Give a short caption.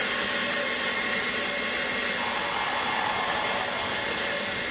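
Two light taps.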